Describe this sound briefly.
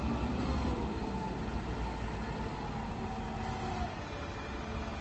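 Mack LR side-loader garbage truck approaching and pulling up, its engine rising and falling in pitch.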